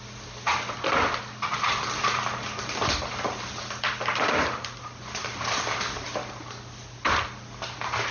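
Irregular knocks and clatter of plastic as hamster cage parts are handled inside a clear plastic bin cage, with four sharper knocks among smaller clicks.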